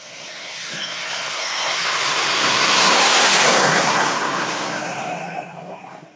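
A motor vehicle passing by. Its noise swells for about three seconds and then fades away.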